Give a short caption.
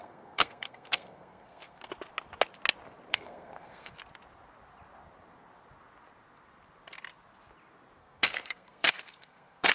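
Diecast metal model Ferrari being stamped on and crushed under heavy-soled sneakers: irregular sharp cracks and snaps of breaking metal and plastic parts.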